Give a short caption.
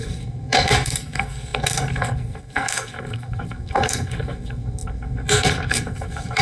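A torque wrench tightening the front pump-to-case bolts of a GM TH400 automatic transmission to full torque of 18 foot-pounds. Irregular sharp metallic clicks and short runs of ratcheting clicks.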